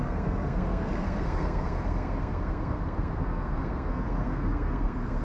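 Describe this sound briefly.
Steady city street traffic noise: passing cars and general road rumble.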